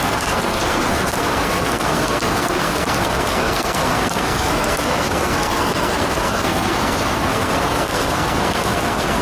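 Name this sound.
rain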